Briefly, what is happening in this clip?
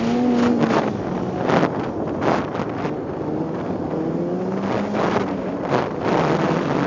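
Two-stroke engine of a '98 Polaris XC 600 Indy snowmobile under way, its pitch rising and falling again and again as the throttle is worked. Bursts of rushing hiss come and go over it.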